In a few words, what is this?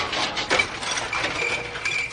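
cricket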